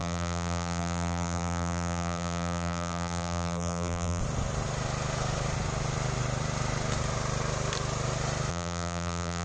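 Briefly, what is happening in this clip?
VST Maestro power weeder's engine running steadily while its mounted sprayer attachment mists the crop rows.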